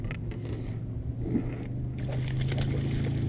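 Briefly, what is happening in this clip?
A boat engine running.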